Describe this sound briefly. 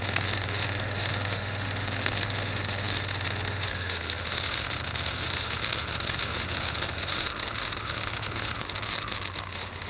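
Motorcycle riding a gravel track.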